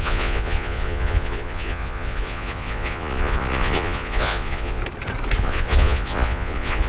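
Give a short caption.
Mountain bike descending a dirt forest trail at speed: tyres rolling on dirt and the bike rattling, over a steady low rumble of wind on the action camera's microphone.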